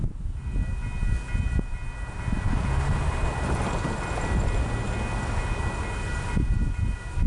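Railroad crossing warning bell ringing, a steady clang of several bell tones as the crossing activates for an approaching train, stopping about seven and a half seconds in. Cars pass over the crossing and wind rumbles on the microphone underneath.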